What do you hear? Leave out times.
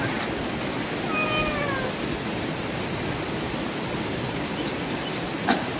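An animal calling over and over.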